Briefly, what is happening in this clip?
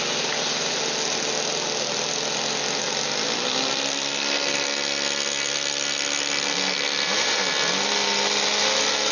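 Radio-controlled float plane's engine and propeller, running steadily at part throttle while taxiing on the water.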